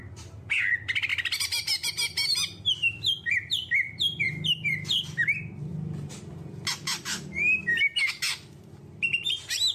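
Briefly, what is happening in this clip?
A cucak ijo (green leafbird) singing in long, fast runs of varied chirps, whistles and trills packed with mimicked phrases, broken by brief pauses.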